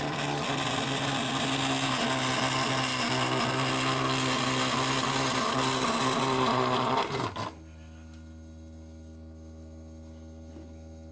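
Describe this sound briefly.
Homemade electric plastic cutter cutting into a white plastic box.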